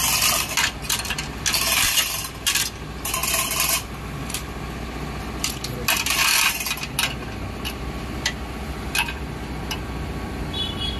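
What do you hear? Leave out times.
Metal tools and parts clinking and scraping in irregular bursts over a steady low hum, as in hands-on work on an engine.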